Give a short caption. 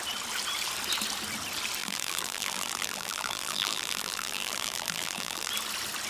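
Water trickling steadily from the blue pipe spout of a toy water tanker onto wet soil in a small planted bed.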